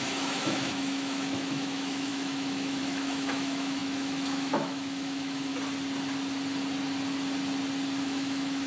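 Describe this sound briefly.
Vertical single-beam stave-wood splitter running with a steady hum, with a few sharp knocks as the log is handled.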